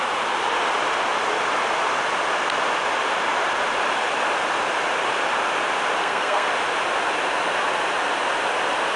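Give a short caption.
Water from a large man-made waterfall pouring steadily down the walls of a reflecting pool into the basin below, a continuous rushing.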